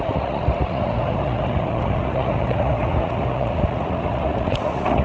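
Street traffic: a steady hum and rumble of cars running and passing close by, with a few short knocks near the end.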